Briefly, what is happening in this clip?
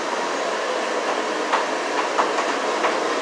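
Small clicks and taps of hand work at a plastic electrical switch box.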